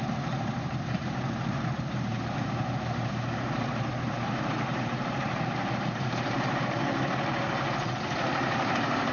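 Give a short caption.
Diesel dump truck engines idling and running steadily.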